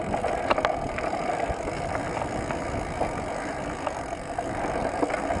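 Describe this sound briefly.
Mountain bike riding over a dirt forest singletrack: tyres on the dirt and the bike rattling over bumps.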